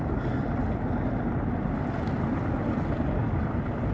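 Steady wind on the microphone with lake water lapping, an even noise that does not change.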